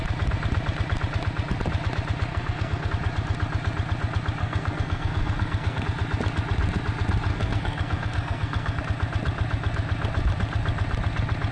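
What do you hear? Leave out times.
Two-wheel hand tractor's single-cylinder diesel engine running steadily while under way, a fast, even chugging.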